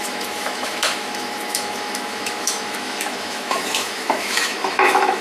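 A spoon spreading and levelling a soft minced-meat filling in a baking pan: faint scrapes and light clicks of the spoon on the pan, with a cluster of louder clicks and clinks near the end.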